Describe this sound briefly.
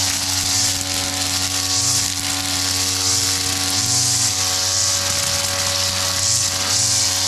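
Backpack brush cutter with a flexible drive shaft running at high revs while its cutting head trims grass, with a steady high hiss over the engine.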